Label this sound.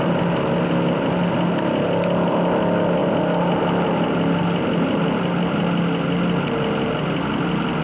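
powerboat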